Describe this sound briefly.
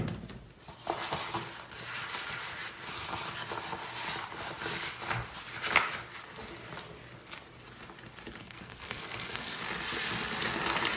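Wet sponge loaded with cleaner being squeezed and rubbed by rubber-gloved hands in a sink of soapy suds.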